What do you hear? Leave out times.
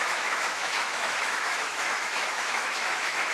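Audience applauding steadily after a cello quartet piece ends.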